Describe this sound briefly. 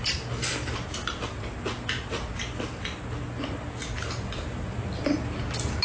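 Two people eating a stew: spoons and chopsticks clicking lightly against ceramic bowls, with chewing, over a low steady hum.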